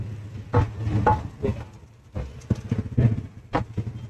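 Several sharp knocks and taps of a wooden skewer against a steel tray as a spiral-cut potato is turned in batter, the loudest two about a second in. A low steady hum lies underneath.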